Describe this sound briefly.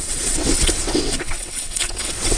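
Close-miked chewing of cauliflower-crust pizza, with irregular sharp crunches as bites break through the crust.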